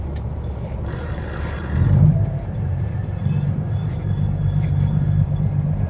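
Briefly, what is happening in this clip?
Truck engine and road noise heard from inside the cab while driving on the highway: a steady low rumble.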